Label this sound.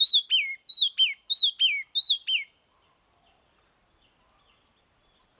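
tit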